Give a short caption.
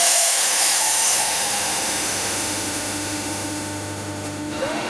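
Metalworking noise from an angle grinder and arc welding: a steady hiss over a low, steady hum.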